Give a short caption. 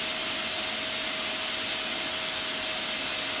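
Pressure cooker up to pressure, steam hissing steadily from its weighted pressure valve, with a faint steady tone underneath.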